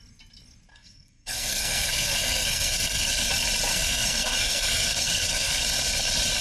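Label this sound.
frying food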